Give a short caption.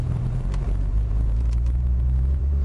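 1984 Mazda 626's four-cylinder engine running while driving, heard from inside the cabin as a loud low drone. Its pitch climbs slowly.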